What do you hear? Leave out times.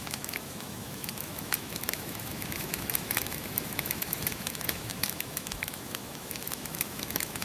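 Campfire crackling, with a steady run of small irregular pops and snaps.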